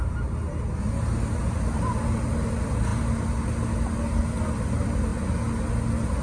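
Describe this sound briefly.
Steady hum of a New York subway train standing at the platform, its ventilation and on-board equipment running, with a constant low drone and a steady tone above it.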